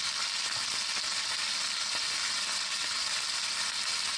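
Beef chuck roast and sweet pepper pieces searing in a hot ceramic-coated braising pan, sizzling steadily with a few faint pops of spattering fat.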